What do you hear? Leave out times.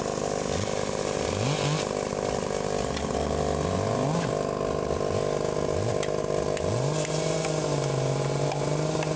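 Two-stroke chainsaw running loud and continuously while cutting into a large log, its engine speed wavering under load.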